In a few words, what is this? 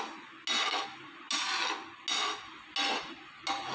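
spoon and pan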